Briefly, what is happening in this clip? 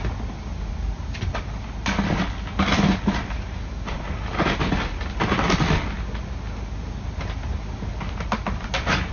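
A cat digging and scratching in cat litter inside a covered plastic litter box: irregular bouts of gritty scraping strokes with short pauses between them.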